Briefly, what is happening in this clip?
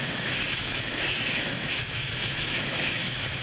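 Sports bike engine running hard at speed under heavy wind rush on the microphone, its pitch climbing slowly as the bike accelerates.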